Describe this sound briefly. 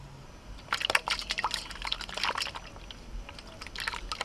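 Live stinging catfish (singi) thrashing in water in a steel bowl, splashing and sloshing in two bouts.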